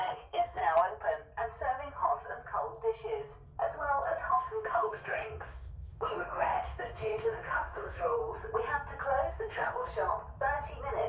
Transbaltic Ferry Rostock - Gedser
not only due to its scenic view into the plumb grey sea but also to the lustbringing opportunities onboard, a ferry ride is probably one among the most beautiful things life can offer...